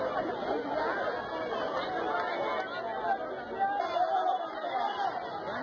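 A crowd of people talking loudly over one another, many overlapping voices with no one speaker standing out.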